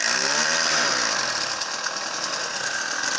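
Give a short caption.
GasGas enduro motorcycle engine revving up and falling back again and again in short throttle bursts as it picks its way up a rocky climb, with a few sharp knocks.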